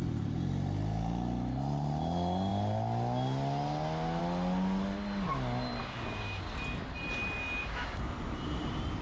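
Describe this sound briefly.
Honda Civic with a loud exhaust accelerating.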